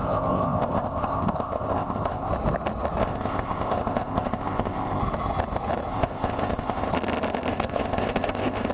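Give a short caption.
Steady rush of wind and road noise on the microphone of a camera mounted on a road bike riding at race speed.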